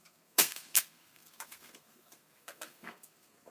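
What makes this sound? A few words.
pistol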